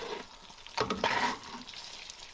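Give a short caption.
A slotted spatula stirring pasta through a thick cream sauce in a non-stick frying pan on a hot hob, a steady cooking hiss underneath. Several louder scrapes of the spatula against the pan come and go through it.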